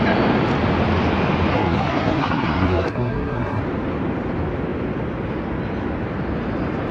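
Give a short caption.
Steady rumble of outdoor city noise, traffic-like, with no distinct events.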